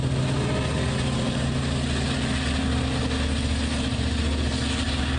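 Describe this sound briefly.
LIRR EMD DE30AC diesel locomotive and its bilevel coaches passing. The diesel engine gives a steady low drone over the rumble of the cars on the rails.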